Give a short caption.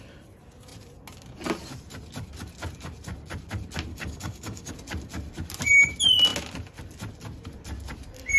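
Gritty granules of bonsai substrate clicking and crunching as a wooden chopstick works them in around the roots in a basket pot.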